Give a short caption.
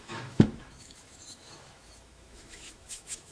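Small metal hand tools, including a dental-style porting handpiece, being handled and set down on a workbench mat. Scattered clicks and light clinks.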